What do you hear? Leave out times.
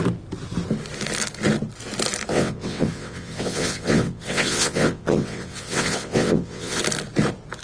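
Hands pressing, folding and squeezing a large mound of thick purple slime, giving an uneven run of many short crackles and pops.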